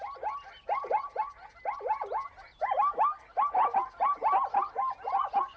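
Zebra calling: a rapid series of short, high yelping barks, about three to four a second, with a brief pause about halfway through.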